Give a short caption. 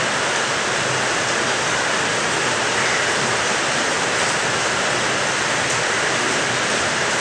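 Steady rain falling: an even hiss with a few faint ticks of single drops.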